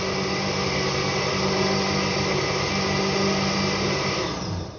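Electric blender running steadily as it blends a salad sauce, then switched off a little before the end, its motor noise dropping away.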